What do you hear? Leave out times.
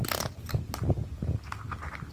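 A cat crunching dry kibble from a bowl.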